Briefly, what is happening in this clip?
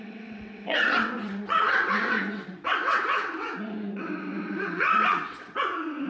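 Two small dogs play-fighting in a tug of war over a toy.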